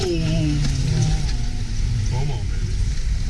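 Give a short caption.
A Jeep's engine and drivetrain rumbling steadily, heard from inside the cabin as it drives along a muddy, flooded trail. Short shouts and exclamations from the occupants break in several times over it.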